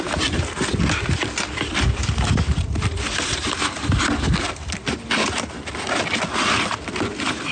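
Cardboard live-bird shipping box being closed by hand: the flaps are folded and pressed, giving irregular taps, knocks and scrapes of cardboard. The sharpest knock comes about four seconds in.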